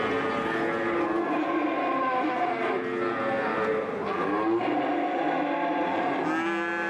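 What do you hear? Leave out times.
Calves bawling.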